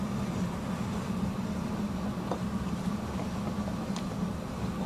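Steady low mechanical hum with no change in level, and a couple of faint clicks in the middle.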